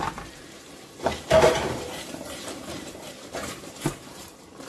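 Spoon knocking and scraping against a cooking pan while stirring frozen chopped herbs into simmering tomato sauce: a few separate clinks, the loudest about one and a half seconds in.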